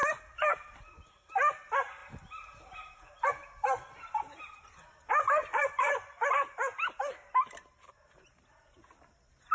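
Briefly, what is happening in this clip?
Young Original Mountain Cur squirrel dog barking up a tree, treeing.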